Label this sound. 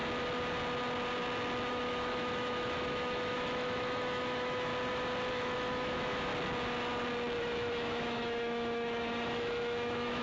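aircraft engine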